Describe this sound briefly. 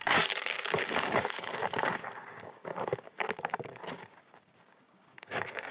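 Gravel and small rocks clattering and knocking against the nozzle of a Model 625 HD P hand suction dredge as they are sucked in, heard underwater.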